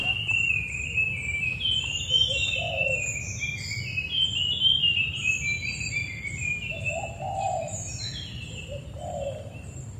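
Birds chirping and twittering, a dense run of short high notes at many pitches. A few short lower calls stand out about two and a half seconds in and again near the end.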